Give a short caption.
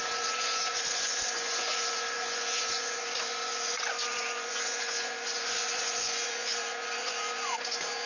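A few knocks as aluminum stock is set and clamped on a jig.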